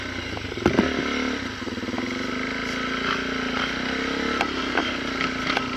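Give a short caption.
Dirt-bike engine revving up and down repeatedly under load, with scattered knocks and rattles from the bike.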